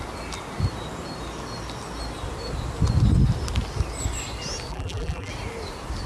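Outdoor ambience with small birds chirping and calling in the background, many short high chirps. A brief low rumble comes about three seconds in.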